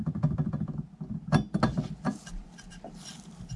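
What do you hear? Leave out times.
Stripped diecast model parts clicking and knocking sharply as they are handled and set against a wooden board and vise.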